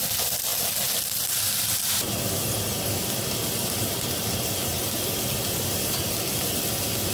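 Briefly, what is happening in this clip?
Food sizzling in hot oil in a frying pan.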